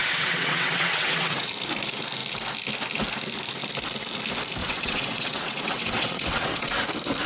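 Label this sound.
shower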